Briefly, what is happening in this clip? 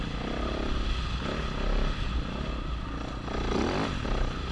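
Dirt bike engine running under load on a sandy track, its revs repeatedly rising and falling as the throttle is worked.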